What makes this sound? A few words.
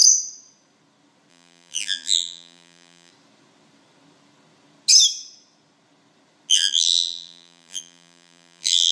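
lovebird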